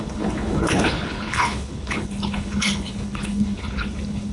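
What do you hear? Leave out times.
Close-miked eating sounds: wet chewing and lip smacks of rice and chicken drumstick adobo.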